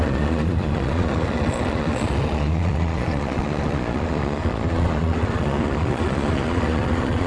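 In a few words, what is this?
motorcycle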